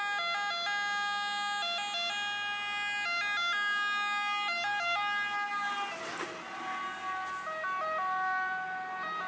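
Italian fire brigade (Vigili del Fuoco) Iveco fire engine approaching and passing with its two-tone siren sounding. It holds the high note with short dips to the lower one. A rush of engine and tyre noise comes as it goes by about six seconds in, after which the siren sounds lower in pitch as it drives away.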